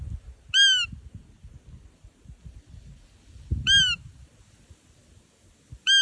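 Roe deer call sounded three times, a few seconds apart: each a short, high squeak that rises then falls in pitch, imitating a doe's call to lure a roe buck. Low bumps of handling noise come at the start and with the second call.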